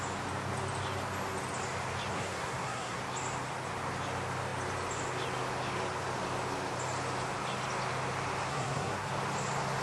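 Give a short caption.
Steady outdoor background: a low hum under a soft hiss, with scattered faint high chirps and ticks.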